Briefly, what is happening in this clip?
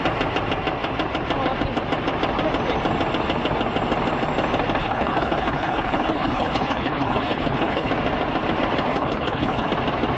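Steady din of city traffic and construction machinery.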